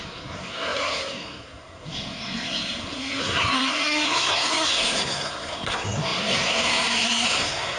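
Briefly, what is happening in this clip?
Tuned two-stroke petrol engine of a 1/5-scale RC car at racing speed. Its pitch climbs on each acceleration and drops sharply as the throttle is lifted for the corners, over and over.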